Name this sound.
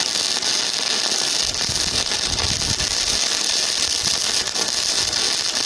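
welding arc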